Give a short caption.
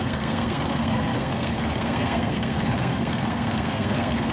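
Drag cars' V8 engines running loud. Through the first part a Chevrolet Monte Carlo SS rumbles as it rolls out of its burnout smoke.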